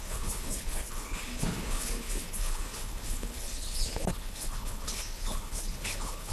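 Pencil lead scratching on drawing paper in quick, repeated shading strokes, several a second.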